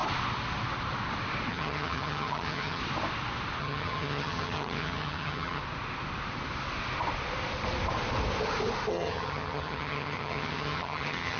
erkrath, an der a3, hinter schallschutzwand
soundmap: erkrath/ nrw
strassenverkehr an brücken dehnungsfuge an deutschlands grösster autobahnbrücke, hinter schallschutzwand, mittags - märz 2007
project: social ambiences/ - in & outdoor nearfield recordings